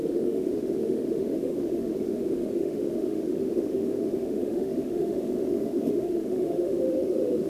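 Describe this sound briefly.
Receiver hiss from a homebrew SST 20-metre QRP CW transceiver being tuned across a quiet band. The steady band noise is squeezed into the narrow low audio passband of the CW filter and comes through an external amplifier and speaker.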